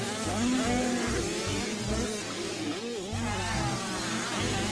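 Several motocross dirt bike engines revving and accelerating over one another, their pitch rising and falling again and again.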